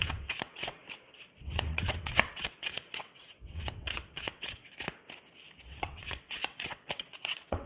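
A deck of tarot cards shuffled by hand: a rapid run of card flicks and riffles, with a soft low bump about every two seconds as the cards are gathered. The shuffling stops shortly before the end.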